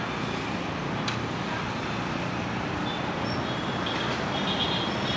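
Steady city road traffic noise, a constant wash of engines and tyres, with a sharp click about half a second in and a few brief high-pitched chirps near the end.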